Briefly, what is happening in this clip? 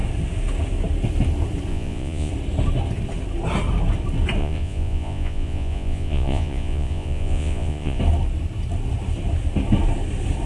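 Passenger train running, heard from inside the carriage: a steady low rumble with short clicks and knocks at irregular intervals.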